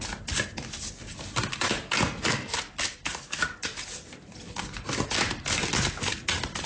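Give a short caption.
A deck of oracle cards being shuffled by hand: a continuous run of quick, irregular clicks.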